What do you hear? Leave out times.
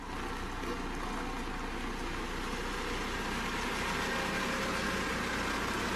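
Dynapac CC522 double-drum asphalt roller's diesel engine running steadily, a low even hum.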